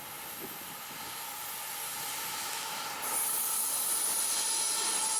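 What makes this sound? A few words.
freight train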